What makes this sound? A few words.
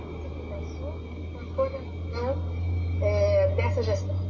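crystal radio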